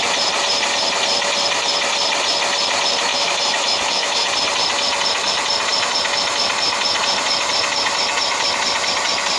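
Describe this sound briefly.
Single-cylinder Lego vacuum engine clattering very fast, driven by suction from a vacuum cleaner whose motor whines steadily underneath.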